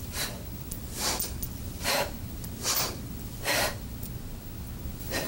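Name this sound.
breathing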